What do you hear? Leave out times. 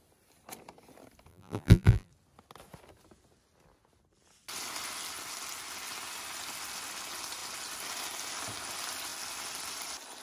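Thinly sliced marinated meat sizzling in a square pot on a portable stove.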